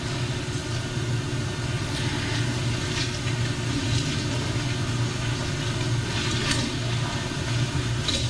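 Steady low hum of room or recording noise, with a few faint, brief rustles of paper as the pages on the lectern are handled.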